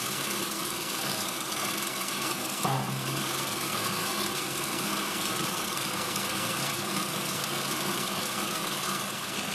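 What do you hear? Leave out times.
1963 Frigidaire Custom Imperial washer with a Multi-Matic belt-drive transmission, its motor humming steadily as the basket spins.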